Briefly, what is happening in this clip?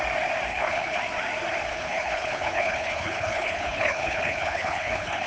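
Steady night chorus of insects and frogs: a continuous droning buzz with many small chirps running through it.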